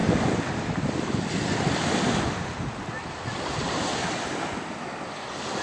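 Small lake waves breaking and washing up the beach, swelling and easing about every two seconds, with wind buffeting the microphone.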